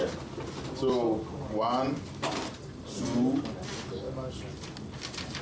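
A few short wordless vocal sounds from people in the room, with pitch rising and falling, over a steady low background hum.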